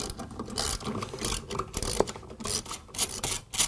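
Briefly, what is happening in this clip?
Ratchet wrench with a half-inch socket and extension clicking in short runs as it is swung back and forth, backing out the transmission mounting bolts of a Whirlpool top-load washer.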